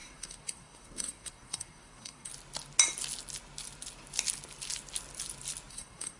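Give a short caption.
A metal spoon stirring a mash of grated Jerusalem artichoke and almond oil in a glass bowl: a run of soft scrapes and ticks.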